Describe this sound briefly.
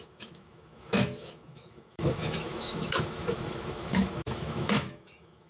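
Chinese cleaver chopping raw chicken into pieces on a wooden chopping block: about nine sharp chops at uneven intervals.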